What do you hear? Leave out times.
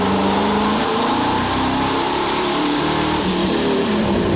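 Twin-turbo Corvette C7 V8 on a chassis dyno, with the X-pipe off the exhaust, making a wide-open-throttle pull.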